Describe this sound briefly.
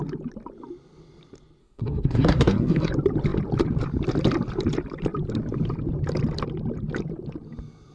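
A scuba diver breathing through a regulator underwater, heard from a camera on the diver's own mask: long, loud bubbling exhales alternate with short, quieter inhales in a slow, even cycle, with about five exhale bursts.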